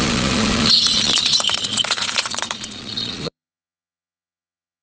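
A steady low hum, then a dense run of sharp cracks and clinks of hard plastic breaking under a car tyre, which stops abruptly about three and a half seconds in.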